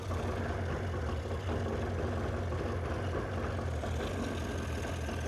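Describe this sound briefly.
Evinrude 40 hp outboard motor running steadily on flushing muffs while fogging oil is sprayed into its carburetor intakes, the stage of winterizing where the oil begins to slow and choke the engine.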